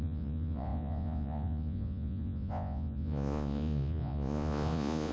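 Yamaha WR125R's single-cylinder four-stroke engine running through a MIVV Stronger steel full exhaust system, idling steadily with a few short throttle blips. It is revved about three seconds in, then revved again for over a second, the pitch rising and falling back toward idle.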